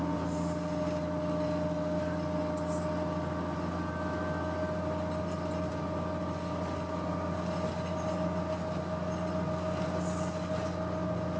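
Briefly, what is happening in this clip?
Inside the cabin of a 2006 Orion VII diesel transit bus at speed: the Cummins ISL diesel drones steadily under a drivetrain whine that slowly rises in pitch as the bus gathers speed. A few light rattles come through now and then.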